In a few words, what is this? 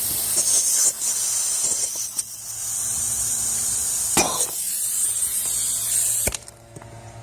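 compressed air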